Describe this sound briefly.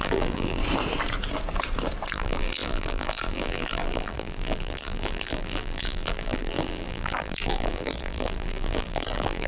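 Close-miked mouth eating sounds: biting, sucking and wet chewing of shell-on seafood in spicy sauce, full of small crunches and smacks.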